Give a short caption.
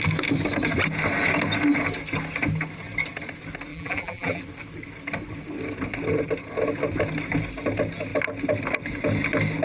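Water rushing and splashing along the hull of a heeled racing sailboat under way, with short knocks and clicks from the deck gear and crew voices.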